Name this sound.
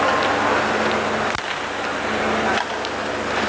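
badminton shuttlecock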